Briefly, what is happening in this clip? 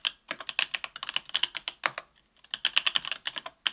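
Typing on a mechanical keyboard fitted with stock SP-Star Polaris Gray 67g linear switches, an aluminium plate and GMK keycaps.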